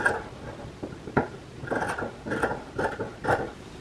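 Fabric scissors snipping through a sewn seam allowance in a run of short cuts, about two a second, trimming one layer down by a quarter of an inch to grade the seam.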